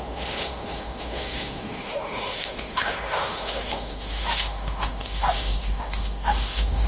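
Dusk chorus of frogs and insects: a steady high insect trill, with scattered short frog calls and clicks joining from about two and a half seconds in, over a low rumble.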